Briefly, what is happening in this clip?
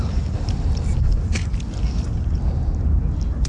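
Steady wind rumble on the microphone, with scattered small clicks and rustles from handling the rod and a small caught bass.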